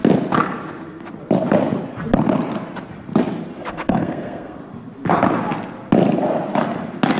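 Padel balls being struck by rackets and bouncing on the court: a string of sharp, irregular pops, roughly one or two a second, each with a short ring after it.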